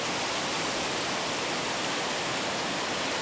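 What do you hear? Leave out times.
Floodwater rushing over a flooded road ford and pouring off the edge of the causeway.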